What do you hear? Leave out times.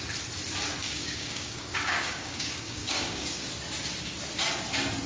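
Hail and rain falling on a wet tiled courtyard: a steady hiss of rain with dense, irregular sharp clicks and clatters of hailstones striking the hard floor.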